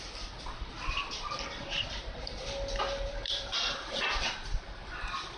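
Light clicks and rustles of a CRT television's flyback transformer and its wires being handled, with one sharper click about three and a half seconds in. A faint steady thin whine sits underneath from about two and a half seconds in.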